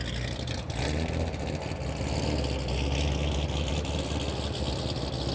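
A heavily built C7 Corvette's V8, rated at about 1,000 horsepower, running steadily at low revs as the car pulls away slowly. There is a short sharp crack about half a second in.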